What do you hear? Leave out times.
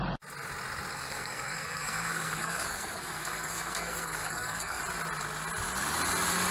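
Tata 715 TC army 4x4 truck's Cummins diesel engine running under load as the truck crawls over rough ground.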